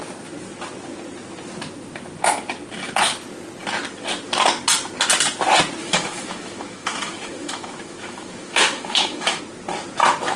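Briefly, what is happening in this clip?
Scissors cutting through a thin, stiff white plastic tray: irregular sharp snips and cracks, sometimes single and sometimes several in quick succession, with pauses between cuts.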